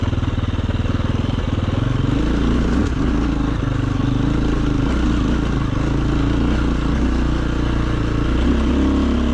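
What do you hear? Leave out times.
Enduro dirt bike engine running continuously while being ridden, its pitch rising and falling repeatedly with throttle changes.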